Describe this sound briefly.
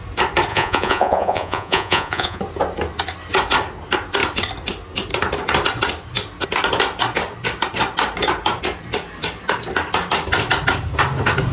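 An electric hand drill running steadily as it bores into a wooden ring.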